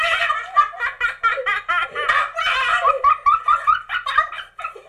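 A person laughing hard in quick, high-pitched repeated peals.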